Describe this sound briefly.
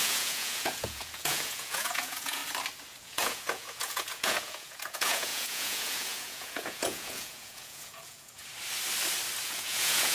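Bamboo stalks being pulled down through the canopy and cut with a machete: several long swells of rustling, crackling leaves and branches, broken by many sharp snaps, knocks and chops.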